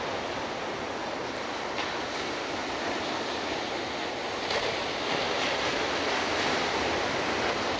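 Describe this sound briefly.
Surf breaking on a sandy ocean beach, a steady wash of noise, with wind gusting on the microphone.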